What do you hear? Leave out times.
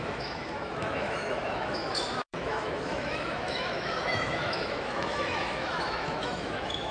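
A basketball being dribbled on a hardwood gym floor, repeated short bounces, over the steady chatter of spectators echoing in a large gym.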